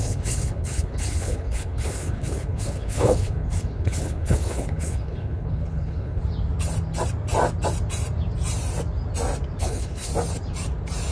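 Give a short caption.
Steady hiss with scattered faint clicks and knocks from hand tools working on a pickup's torsion bar suspension, fitting a torsion bar key.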